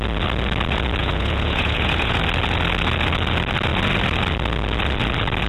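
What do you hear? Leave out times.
Motocross bike engine running continuously as the bike laps the track, heard loud and close from a camera riding on the bike, with a steady low engine note under a dense rush of noise.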